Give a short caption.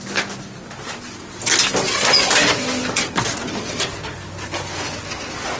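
A metal security screen door and the front door behind it being opened: a few sharp latch and handle clicks.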